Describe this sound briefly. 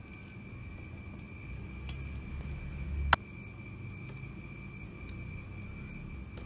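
Small clicks and taps of thin steel model parts being handled with cutters and tweezers.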